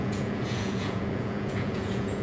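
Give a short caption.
A steady mechanical hum, a constant low drone over even background noise, with a few short clicks scattered through it.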